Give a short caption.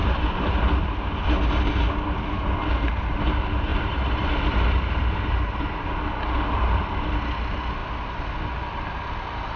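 Motorcycle engine running steadily on the move, with road noise.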